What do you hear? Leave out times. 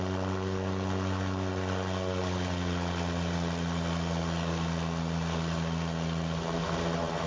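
A steady low hum.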